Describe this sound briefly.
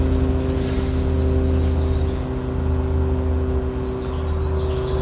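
A machine hum running steadily.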